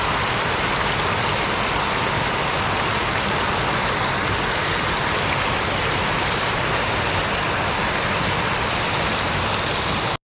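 Water rushing steadily over a rock ledge, a constant loud whitewater roar that cuts off suddenly near the end.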